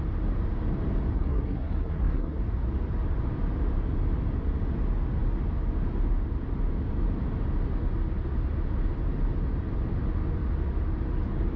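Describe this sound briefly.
Steady rumble of a car driving, road and engine noise heard inside the cabin, with no sharp events.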